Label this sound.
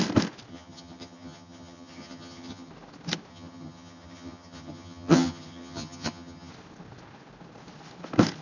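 sewing machine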